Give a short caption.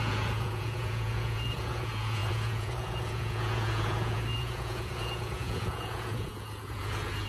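Heavy diesel earthmoving machinery running steadily.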